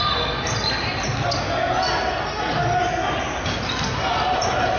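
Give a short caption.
Basketballs dribbling on a hardwood gym floor during a game, echoing in a large hall, over a steady murmur of spectators' voices. A few short high-pitched squeaks come through at intervals.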